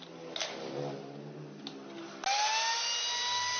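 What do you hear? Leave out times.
Rapid wooden knocks as a wooden block taps the mitred joints of an octagonal wooden frame together.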